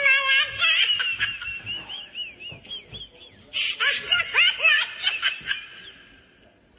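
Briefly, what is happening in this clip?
High-pitched laughter and voice sounds.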